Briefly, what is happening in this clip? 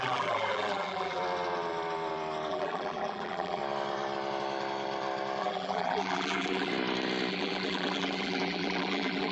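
Petrol brush cutter's engine revving up and down a few times.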